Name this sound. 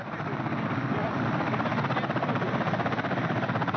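helicopter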